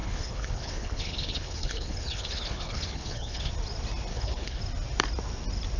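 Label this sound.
insects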